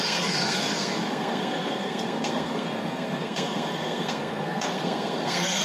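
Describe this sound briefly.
Servo power feed motor driving a Lagun milling machine's table, whining in two short runs with its pitch sliding up and down as the speed is adjusted. A few sharp clicks of the controls come between the runs.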